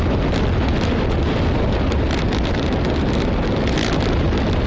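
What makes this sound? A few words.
wind noise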